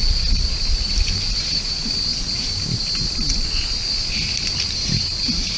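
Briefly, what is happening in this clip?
Steady high-pitched insect chorus.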